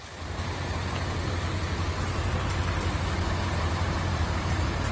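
Vintage farm tractor engine running steadily at low speed, an even low rumble.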